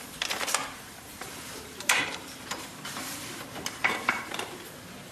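Sheets of letter paper rustling as they are handled: a few short rustles, the sharpest about one and a half seconds in and again around three and a half seconds in, over faint room tone.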